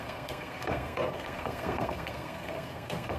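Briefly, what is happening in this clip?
A spoon mashing and stirring boiled turnips frying in oil in an aluminium pot: a faint steady sizzle with scattered scrapes and taps of the spoon against the pot.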